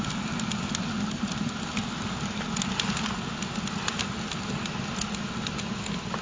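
Small wood-stick fire crackling in a mud-and-stone fireplace, with irregular sharp pops and snaps over a steady background.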